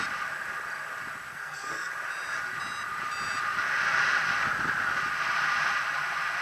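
Flight wind rushing steadily over the microphone of a paraglider in flight, with a variometer sounding about four short beeps at different pitches between one and a half and three and a half seconds in. That beeping signals that the glider is climbing in lift.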